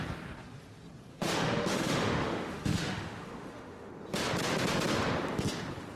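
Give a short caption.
Fireworks heard close to the firing site.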